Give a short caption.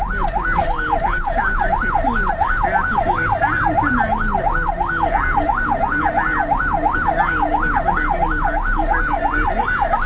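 Ambulance siren on a fast yelp.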